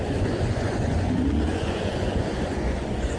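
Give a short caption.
Wind buffeting a chest-mounted camera's microphone on a moving bicycle, a steady low rumble.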